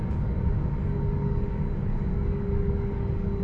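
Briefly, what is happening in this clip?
Stadler RABe 515 'Mutz' double-deck electric multiple unit running along the line, heard from the driver's cab: a steady rumble of wheels on rail with a faint whine from the traction equipment that comes and goes, and a few light clicks.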